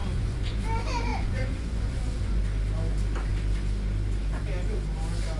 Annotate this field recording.
Brussels, Place Jules Dillens, Primus Automatic Laundry Wash, World Listening Day 2011.